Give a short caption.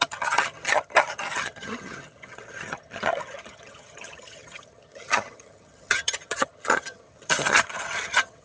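Shovel digging into river gravel: irregular scraping and crunching of the blade against stones, with frequent sharp knocks.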